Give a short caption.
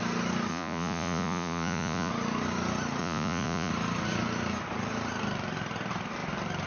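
Small engine of a motorized rail trolley running steadily, with the trolley rattling along the rails and a few sharp clicks.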